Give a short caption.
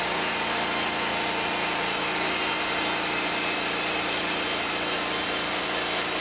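Baker 18 band sawmill sawing a seasoned spruce log, its 23 HP Briggs & Stratton engine running steadily under load as the band blade cuts, with an even, continuous noise. The band was pretty dull, in the owner's view.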